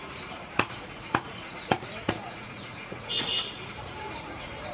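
A large curved butcher's cleaver chopping goat meat on a wooden log chopping block: five sharp chops about half a second apart in the first two and a half seconds.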